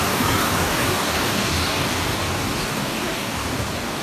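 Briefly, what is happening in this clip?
Rushing water of a mountain creek.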